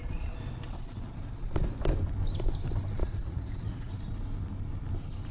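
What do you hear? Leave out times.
Bicycle ride on a paved path: a steady low rumble of wind on the phone's microphone and tyres on the asphalt.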